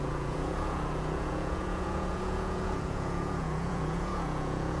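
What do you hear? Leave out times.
Suzuki GSX-R150 single-cylinder motorcycle engine running steadily while riding, heard from on the bike.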